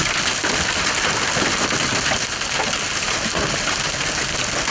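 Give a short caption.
Hail and rain pelting down, a dense spatter of sharp clicks and knocks from individual hailstones striking.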